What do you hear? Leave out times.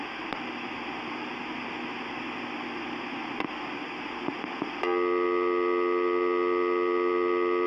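Telephone dial tone recorded on an answering machine's incoming-message cassette, played back: a caller has hung up without speaking and the line's dial tone was recorded. A short beep opens it.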